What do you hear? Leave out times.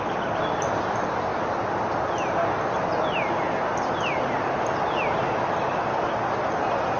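Several wild birds calling over a steady noisy background: many short falling chirps and, at times, quick rattling runs of even notes.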